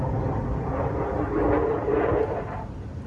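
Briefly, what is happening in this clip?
Kamov Ka-52 attack helicopter in flight.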